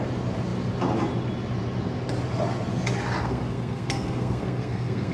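Steel spoon scraping and knocking against a steel kadai as onion purée is stirred, several sharp metallic knocks about a second apart over a steady low hum.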